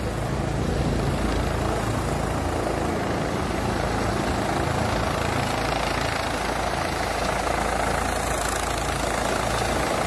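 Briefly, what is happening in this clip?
Rescue helicopter flying in and hovering close by: steady rotor and turbine noise that grows gradually louder as it nears.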